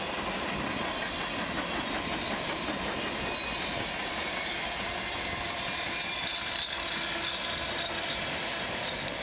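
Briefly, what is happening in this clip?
Freight cars of a Union Pacific manifest train rolling past, steel wheels running on the rails in a steady clatter.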